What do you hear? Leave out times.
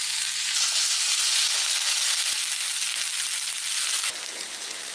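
Egg-battered oysters (gul-jeon) sizzling in oil in a frying pan.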